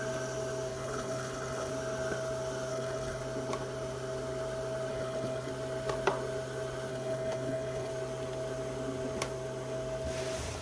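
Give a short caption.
Electric pottery wheel motor humming steadily while a wire loop trimming tool scrapes ribbons of leather-hard clay from the foot of an upturned bowl, with a few faint ticks.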